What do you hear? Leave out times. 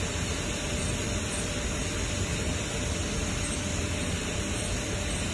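Genitec GAM330 PCB router at work: a low machine hum.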